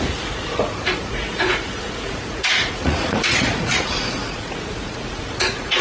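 Irregular light taps and clicks of small hard objects being handled on a child's table, about ten in all, the sharpest about two and a half seconds in.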